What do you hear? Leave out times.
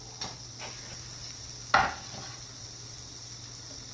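French toast frying in a nonstick pan, giving a steady sizzle. Scattered taps and scrapes of a spatula against the pan sound through it.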